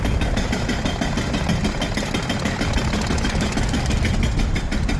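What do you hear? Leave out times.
Pinfari ZL42 roller coaster train rumbling along its steel track.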